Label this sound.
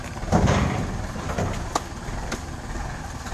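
tractor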